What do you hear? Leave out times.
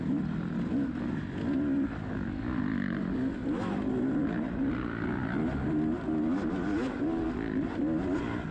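Off-road dirt bike engine revving hard and falling back again and again as the rider works the throttle through a wooded trail, with brief throttle-off dips and scattered knocks and clatter from the bike over rough ground.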